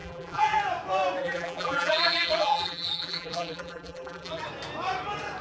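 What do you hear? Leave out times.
Men shouting across a football pitch, players calling out during play.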